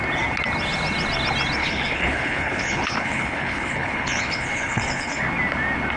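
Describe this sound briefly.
Small birds chirping and trilling over a steady outdoor hiss.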